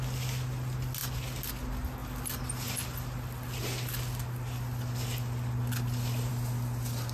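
Snips of a hand pruning tool cutting back daisy stems, irregular sharp clicks about one every second or so, over a steady low hum.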